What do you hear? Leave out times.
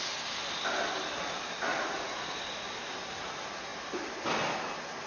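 Techduc BL1-H brake lathe resurfacing a brake drum: the tool bit cutting the spinning cast-iron drum gives a steady scraping hiss with a faint high whine.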